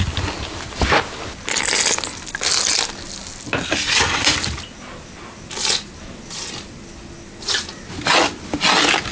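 Hands mixing and squeezing flour and water into dough in a large pottery bowl: irregular bursts of rustling and crunching as the flour is worked, with a couple of sharper clicks.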